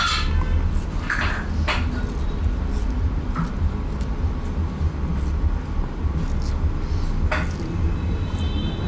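A few short, scratchy snaps of a cotton thread pulling out chin hairs during facial threading, over a steady low room rumble. A brief high tone sounds near the end.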